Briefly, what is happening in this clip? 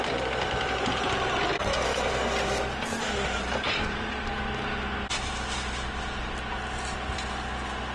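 A vehicle engine idling steadily.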